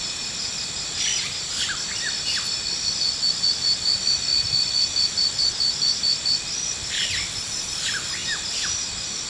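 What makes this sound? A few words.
insects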